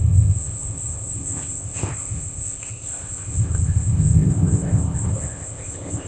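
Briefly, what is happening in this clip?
Steady, high-pitched insect chorus with a slight pulse.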